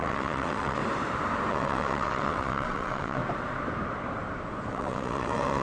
Delancey St/FDR Dr, New York, NY, USA - Crossing the Williamsburg Bridge to Brooklyn
Sounds of traffic leaving Manhattan.
Zoom H6
9 August 2019